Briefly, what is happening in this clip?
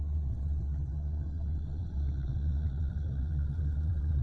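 Steady low road-and-engine rumble of a moving car, heard from inside the cabin, with a few brief clicks.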